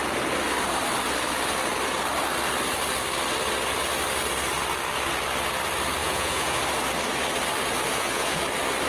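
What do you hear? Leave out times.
Cessna 208B Grand Caravan's single PT6A turboprop engine and propeller running.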